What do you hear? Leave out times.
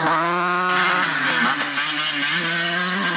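Honda CR 125 two-stroke motocross bike being ridden off-road, its engine revving up and dropping back again and again as the rider works the throttle.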